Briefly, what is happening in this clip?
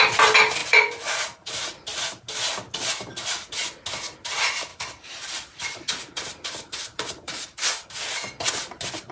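A paintbrush stroking wet polyurethane over the rim of an old metal milk can.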